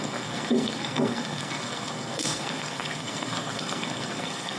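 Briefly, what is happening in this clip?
Chicken liver guisado simmering in an aluminium wok, a steady low bubbling sizzle.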